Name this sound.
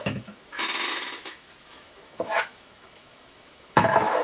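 heatsink cleaning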